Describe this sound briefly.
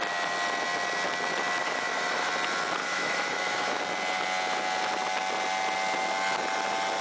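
Vespa PX scooter's two-stroke single-cylinder engine running steadily under way.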